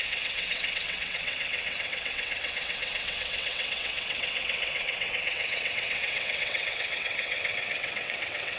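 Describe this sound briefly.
Sound unit in a Gauge 1 model Class 03 diesel shunter playing its diesel engine sound through a small speaker as the locomotive runs.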